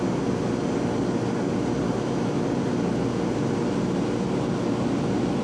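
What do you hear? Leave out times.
Steady whirring and rushing of a saltwater reef aquarium's running equipment: pumps, powerheads and moving water.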